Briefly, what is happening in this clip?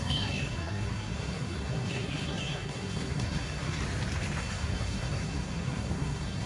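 Road traffic ambience: a steady rumble of vehicles on a wet road.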